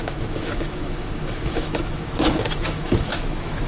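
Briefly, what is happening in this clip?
A few light, scattered clicks and taps over a faint steady room hum.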